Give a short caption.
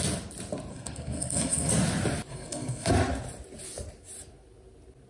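Objects being handled.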